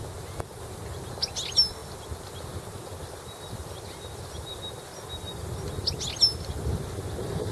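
European goldfinch calling: two short bursts of quick, high chirping notes, about one and a half seconds in and again about six seconds in, over a steady low background rumble.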